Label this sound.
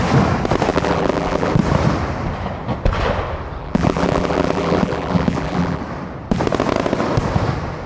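fireworks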